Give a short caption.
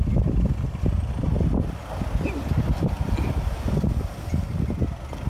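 Wind buffeting the microphone in uneven low gusts, with faint voices in the background.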